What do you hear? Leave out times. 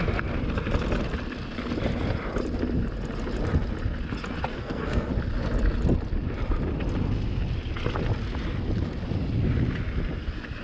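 Wind buffeting the microphone and mountain-bike tyres rolling fast over a dirt and stony trail, with frequent small rattles and knocks from the bike over rough ground.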